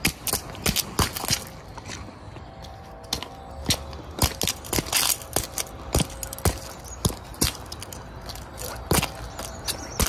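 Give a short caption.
A small toy car cracking and crunching under sneaker soles on wet asphalt as it is stepped on and ground. A string of sharp cracks comes in irregular clusters.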